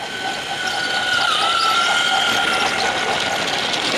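Battery-powered Trackmaster toy train's motor and plastic gears whining as it runs along plastic track, growing louder as it approaches and passes close by.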